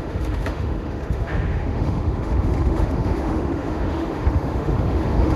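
Bike rolling along a concrete path: a steady low rumble of tyres and wind rush past the microphone.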